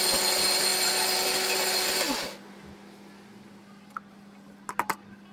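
Mixer grinder motor running with a steady whine while grinding soaked urad dal into batter in a steel jar. About two and a half seconds in it is switched off and winds down, falling in pitch. A few sharp clicks of the jar and lid follow near the end.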